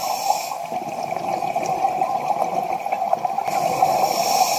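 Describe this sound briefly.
Scuba diver's regulator breathing heard through an underwater camera housing.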